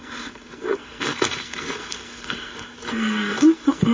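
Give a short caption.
Cardboard shipping box being handled and opened.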